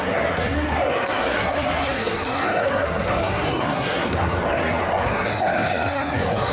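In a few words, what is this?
basketball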